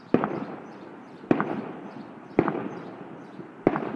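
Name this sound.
firecracker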